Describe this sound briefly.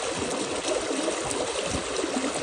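Steady rush of running water.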